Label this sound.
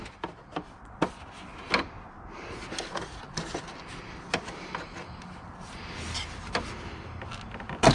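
plastic panel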